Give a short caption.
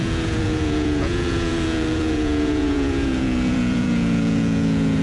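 Aprilia RSV4 RF's V4 engine heard onboard at racing speed, its pitch falling as the bike brakes into corners and rising as it accelerates out, with sudden jumps and drops at each gear change. A steady rush of wind runs underneath.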